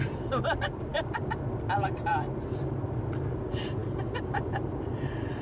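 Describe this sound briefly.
Steady road and engine noise inside a moving car's cabin.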